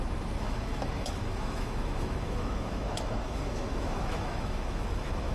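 Steady low rumble of a car running at low speed, with two short sharp clicks about a second and three seconds in.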